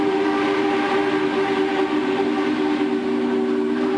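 Steam locomotive whistle blowing one long, steady chord of several notes over the running noise of a train.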